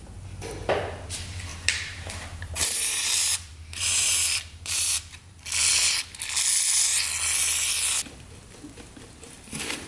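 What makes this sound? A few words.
ratchet wrench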